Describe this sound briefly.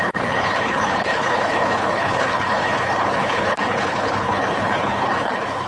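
Truck engine sound laid over a toy dump truck being pushed: a steady engine hum.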